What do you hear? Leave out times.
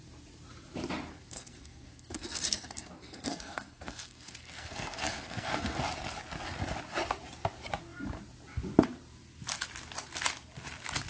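Cardboard card box being handled and foil-wrapped trading card packs pulled out of it.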